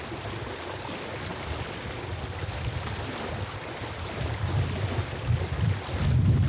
düssel nahe fussgängerbrücke aus wald kommend - mono direktmikrophonierung -aufnahme aus dem frühjahr 2007
soundmap nrw:
social ambiences/ listen to the people - in & outdoor nearfield recordings